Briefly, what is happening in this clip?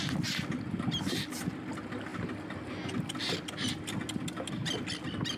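A flock of small white seabirds perched on a rock calling in a busy, irregular chatter of short high squeaks and chirps, over a low steady hum.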